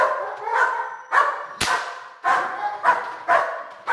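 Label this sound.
dog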